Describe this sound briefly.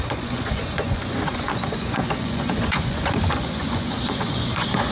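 Scattered clicks and knocks of a car door sill plate and its trim being handled and slid into position.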